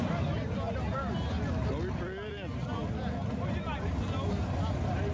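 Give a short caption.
Two drag-race cars' engines idling at the starting line, a steady low rumble throughout, with a crowd talking over it.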